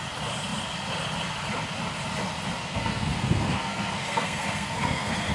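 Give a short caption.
Steam-hauled passenger train running slowly past: a steady rumble of the locomotive and the coaches' wheels on the rails, slowly growing louder.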